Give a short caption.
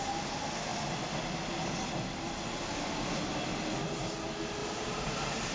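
Nishitetsu 6050-series seven-car electric train pulling out: a motor whine rises in pitch as it gathers speed, over the rumble of the wheels.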